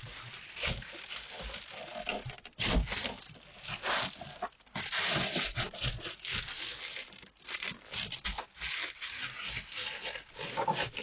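Reflectix foil-faced bubble insulation crinkling and crackling as it is pressed by hand into a car window frame for a tight fit. The crackles come irregularly, with a few louder ones along the way.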